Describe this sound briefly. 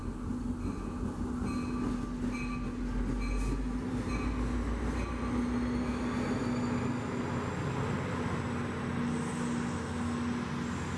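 Diesel-hauled commuter train led by an EMD GP40PH-2B locomotive running past a platform, engine humming under the rumble of the train.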